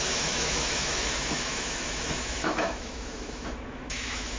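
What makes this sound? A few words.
compressed air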